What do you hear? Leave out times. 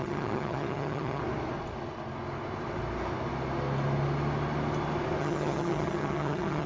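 Interior of a DAF DB250LF/Plaxton President bus under way: the diesel engine running with road and body noise.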